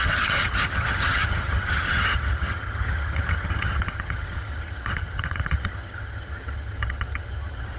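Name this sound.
camera handling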